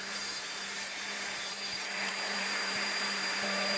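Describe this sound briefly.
Woodshop power tools and dust collection running steadily.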